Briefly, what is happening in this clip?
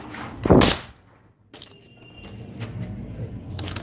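Handling noise from a phone being picked up and moved while it records: a few knocks and rustles.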